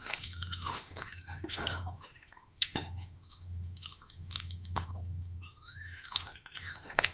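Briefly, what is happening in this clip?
A person biting and chewing crispy fried chicken kebab.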